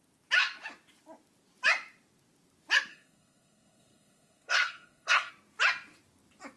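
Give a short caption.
Shih tzu puppy barking at a mini pumpkin it is upset with.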